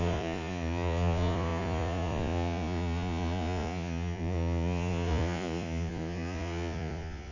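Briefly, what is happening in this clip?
Dirt bike engine comes in suddenly and is revved up and down several times.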